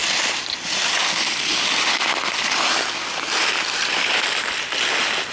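Footsteps crunching through dry fallen leaves, an irregular run of crunches as people walk over the leaf litter.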